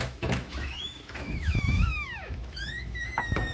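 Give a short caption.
A door squeaking as it is opened: two long high-pitched squeals.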